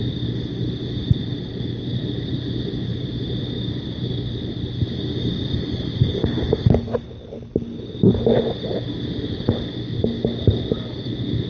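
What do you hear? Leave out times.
Steady night chorus of crickets, an even high trill.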